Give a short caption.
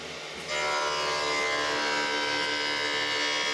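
Optician's lens edging machine cutting an eyeglass lens.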